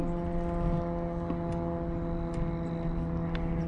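Low wind rumble with a steady droning hum of several held tones underneath, unchanging throughout, and a few faint ticks.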